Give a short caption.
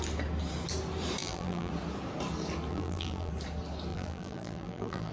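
Eating at a table: a metal fork clicking and scraping on ceramic plates, with chewing, as scattered short taps over a low steady hum.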